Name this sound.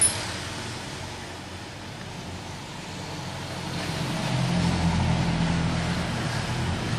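vehicle engine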